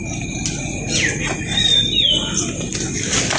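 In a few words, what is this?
bird, plant rustling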